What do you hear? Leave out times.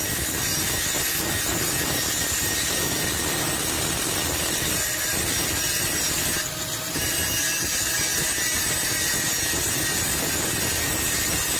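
Angle grinder disc grinding the steel of a knife blade being shaped from an old file, a steady harsh grinding with a high whine.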